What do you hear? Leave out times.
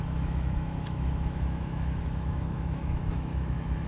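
A steady low rumble.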